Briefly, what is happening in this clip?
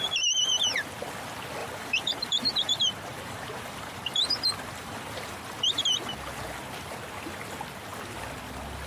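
Small birds chirping over a steady hiss.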